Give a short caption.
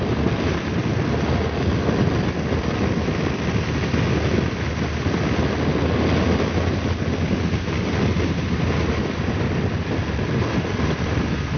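BMW R1200GS motorcycle's boxer-twin engine running at road speed, with wind rushing over the microphone.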